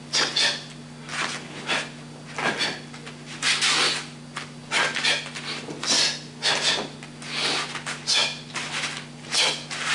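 Quick swishes and snaps of a martial arts uniform and the pad of bare feet on foam mats as a karate form is performed at speed, a short sharp sound about every half second to second, irregularly spaced. A faint steady low hum runs underneath.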